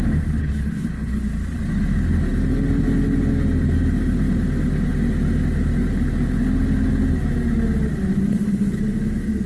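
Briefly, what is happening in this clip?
Ursus C-355 tractor's diesel engine running, heard from inside the cab.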